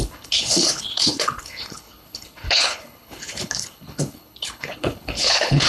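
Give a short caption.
Wet boiled peanut shells being cracked open by hand, with the brine sucked from them and the nuts chewed, in irregular short crackly bursts.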